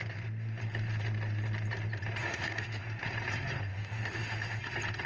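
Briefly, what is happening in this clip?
Off-road race vehicle's engine running steadily under load, heard inside the caged cab, with constant rattling and knocking from the chassis and cage over rough dirt.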